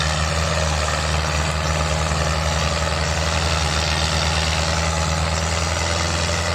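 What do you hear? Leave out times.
Diesel engines of a Fiat 640 and a Belarus MTZ-50 tractor, running hard under heavy load while pulling a loaded sugarcane trolley stuck in mud.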